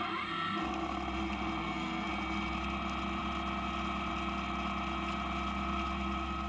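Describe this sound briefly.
Maho MH 600 E CNC milling machine running, its spindle turning.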